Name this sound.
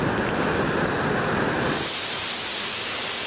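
creek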